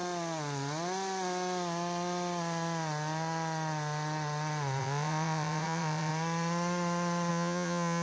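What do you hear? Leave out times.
Two-stroke gas chainsaw cutting through a firewood log, the engine held at a steady pitch under load.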